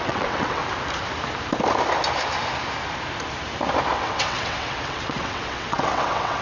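Tennis ball being hit with a racket and bouncing on the court: sharp pocks about every two seconds, each trailed by an echo from the inflatable tennis dome.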